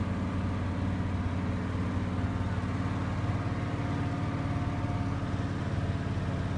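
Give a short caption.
Engine of an old city bus heard from inside the passenger cabin, running steadily with a low drone.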